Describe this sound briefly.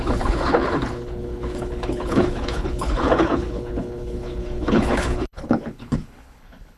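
Wooden fur drum turning on its motor, tumbling pine marten pelts in sawdust: a steady motor hum with a low rumble and irregular rustling clatter.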